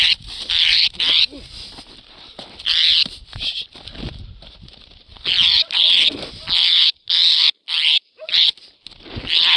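Australian ringneck (twenty-eight parrot) giving about a dozen harsh, screechy squawks in clusters. These are the distress calls of a bird being cornered and grabbed by hand.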